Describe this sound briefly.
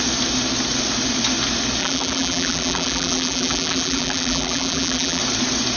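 Shrimp and mushrooms sizzling in a skillet: a steady frying hiss with a few faint pops, over a low steady hum.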